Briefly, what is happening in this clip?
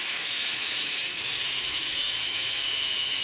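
Corded angle grinder with a thin cut-off disc running at speed and cutting through a metal support bar, throwing sparks.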